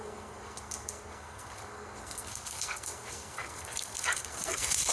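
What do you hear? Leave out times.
Black Labrador running over dry leaf litter and twigs.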